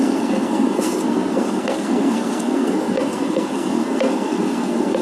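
Fingers squishing and mixing rice with chicken curry on a ceramic plate: soft wet squelching with a handful of sharp clicks, over a steady background hiss.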